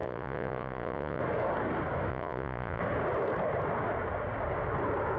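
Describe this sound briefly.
F-35 Lightning II's F135 turbofan engine as the jet flies past.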